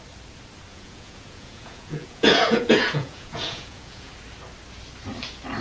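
A person coughing: a short run of coughs about two and a half seconds in, two loud ones and then a softer one, over a steady low hiss.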